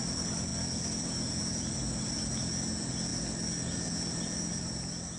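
Steady high-pitched chorus of night-calling insects, such as crickets, over a low steady hum, fading out at the end.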